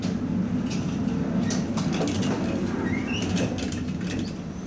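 Tatra T3 tram running, heard from inside the car: a steady low rumble from wheels and running gear, with scattered sharp clicks and rattles and a few short high squeaks.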